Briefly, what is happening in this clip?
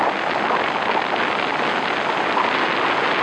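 Strong storm wind buffeting the microphone over heavy surf washing up a sandy beach: a loud, steady rush of noise.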